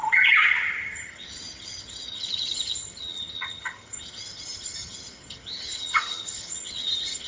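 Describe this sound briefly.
Several birds chirping and calling in short, high-pitched notes throughout.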